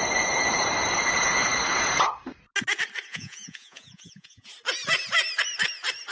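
A loud, steady hiss with a high, thin tone in it for about two seconds, cutting off sharply. It is followed by a person laughing in short, quick, rising-and-falling bursts.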